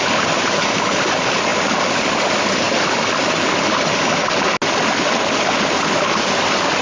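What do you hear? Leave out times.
Mountain river flowing over rocks: a steady, even rush of water with no breaks.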